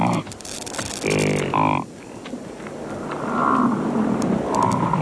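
American bison calling: two short, low calls, one right at the start and one about one and a half seconds in, followed by fainter calling.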